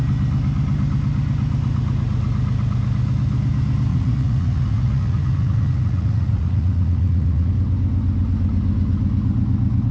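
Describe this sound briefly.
Chevrolet Camaro Z28's LS1 V8 running on its own fuel pump and fuel pressure, mostly idling steadily.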